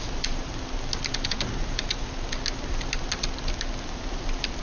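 Small plastic calculator keys being pressed in an irregular run of light clicks, a few a second, as a sum is keyed in.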